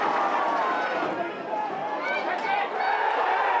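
Football stadium crowd noise: a steady hum of many voices, with a few faint shouts rising out of it near the middle.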